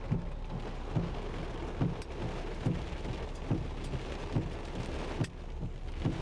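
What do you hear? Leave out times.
Heavy rain drumming on a car's roof and windshield, heard from inside the cabin.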